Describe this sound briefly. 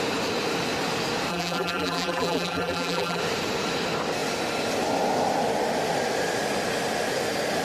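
F-35A jet engine running at ground idle: a steady turbine whine with several high tones over a rushing noise.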